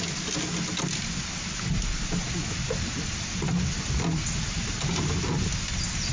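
Electric trolling motor on a bass boat running with a steady low hum, with a few light clicks and knocks from gear on the deck.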